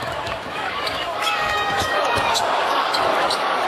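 A basketball being dribbled on a hardwood court, a series of short knocks, over steady arena crowd noise with some shouting voices.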